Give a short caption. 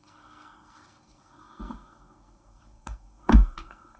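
A carving knife taking a few short cuts into a wooden spoon blank: scattered sharp clicks and light knocks between quiet gaps.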